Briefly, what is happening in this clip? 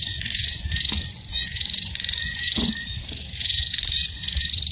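Frogs calling in a dense pulsing chorus with insects trilling.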